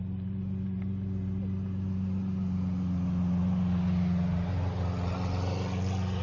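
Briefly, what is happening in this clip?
Lamborghini Aventador SVJ's V12 engine running at a low, steady idle as the car creeps along.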